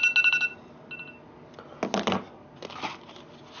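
Phone timer alarm beeping rapidly in a two-tone pattern for under a second, then one more short beep about a second in, marking the end of a timed minute. Two short noisy sounds follow, about two and three seconds in.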